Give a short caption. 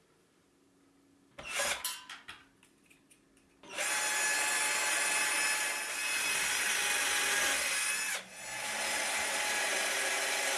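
Cordless drill driving screws through steel bench-leg plates into a wooden seat.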